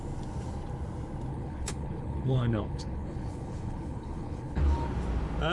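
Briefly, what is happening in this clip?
DAF truck diesel engine idling, heard from inside the cab.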